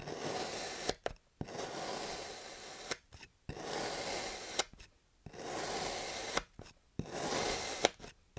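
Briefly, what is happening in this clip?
A serrated knife slicing again and again through a moulded block of kinetic sand.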